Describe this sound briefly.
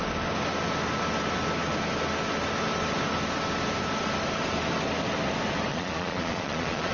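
A diesel locomotive pulling the Aqua Track high-pressure water rail-cleaning unit.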